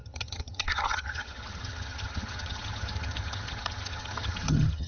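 An egg cracking in a burst of sharp clicks during the first second or so, then the steady hiss of an egg sizzling in a frying pan, with a low thump just before the end.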